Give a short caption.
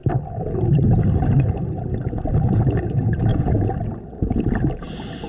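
Scuba diver breathing through a regulator underwater.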